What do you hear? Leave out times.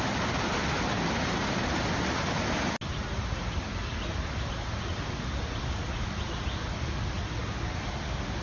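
Steady outdoor background hiss.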